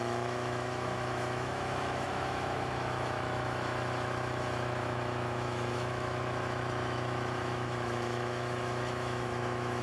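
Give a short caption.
Detroit Diesel 4-71 two-stroke engine of a Bucyrus-Erie 20-H excavator running steadily under working load while the machine digs and swings.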